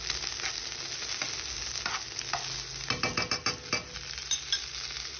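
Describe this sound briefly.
Sliced sausage, peppers and garlic sizzling in oil in a nonstick pan while a metal spoon stirs them, clinking and scraping against the pan.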